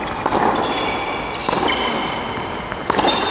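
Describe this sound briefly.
A long tennis rally on a hard court.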